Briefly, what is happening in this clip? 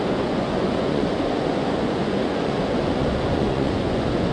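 Fast river water rushing steadily over rocks and a small waterfall.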